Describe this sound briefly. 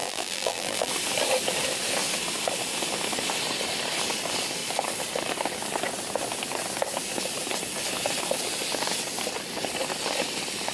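Venison chili sizzling and bubbling in a pot on a camp stove, with rain pattering on the tarp overhead: a steady hiss strewn with many small irregular taps.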